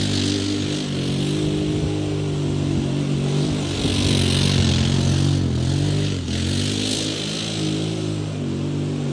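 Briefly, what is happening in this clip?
Kawasaki Brute Force 750 ATV's V-twin engine revving, its pitch repeatedly rising and falling as the throttle is worked through donuts, with the knobby tyres spinning in mud.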